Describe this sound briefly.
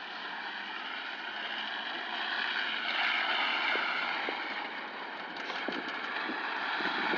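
Front tyres of an Opel Corsa hatchback squealing continuously on asphalt as the car drifts round in circles, the high-pitched screech wavering slightly in pitch and loudness.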